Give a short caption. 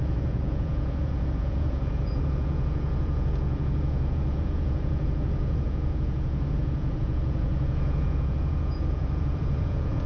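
Mercedes-Benz Unimog 1250's diesel engine running steadily as the truck drives, a continuous deep drone.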